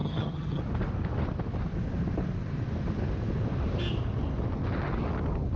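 Motorcycle running steadily on the road, with wind buffeting the on-bike microphone.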